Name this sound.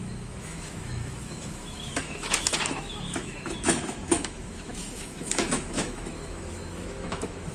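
drawer slide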